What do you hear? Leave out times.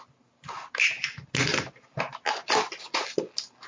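A hockey card box being opened and its card pack torn open by hand, in irregular bursts of tearing cardboard and crinkling wrapper.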